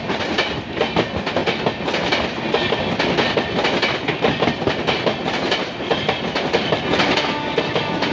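LHB passenger coaches of an express train passing close by at speed. Their wheels clatter over the rail joints in a fast, irregular run of clicks over a steady rumble.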